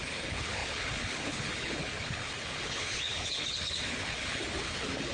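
Steady wet outdoor background noise, with a short run of high bird chirps about two and a half seconds in.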